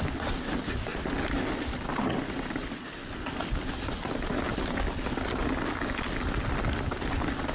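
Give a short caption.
Mountain bike descending a rough, stony dirt trail at speed: tyres crunching and rattling over rocks and frozen ground, with frequent sharp knocks and clatter from the bike over a steady rushing noise.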